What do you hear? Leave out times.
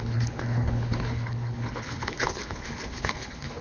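Cardboard and plastic packaging being handled and opened: rustling and crinkling of a boxed corrugated-cardboard cat scratcher's glossy printed sleeve, with scattered sharp taps and clicks from fingers and the box.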